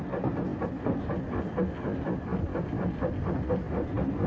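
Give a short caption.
00 gauge model trains running on the layout's track, wheels clicking over the rail joints.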